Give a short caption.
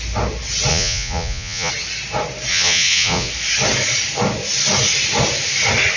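1937 Porter 0-4-0T steam locomotive working slowly forward with its cylinder drain cocks open: a steady rhythm of exhaust chuffs with steam hissing from the cocks on each beat. The open cocks are blowing condensed water out of the cylinders.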